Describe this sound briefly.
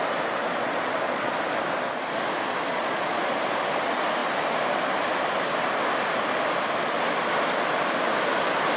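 Steady rush of large ocean waves breaking.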